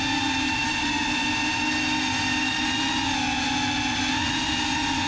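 CineLog35 3.5-inch ducted cinewhoop FPV drone's motors and propellers whining steadily in flight, with a slight drop in pitch about three seconds in.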